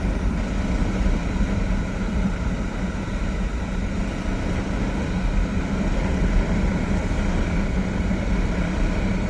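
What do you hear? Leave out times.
Motorcycle engine running steadily while riding, with wind rumble on the bike-mounted microphone.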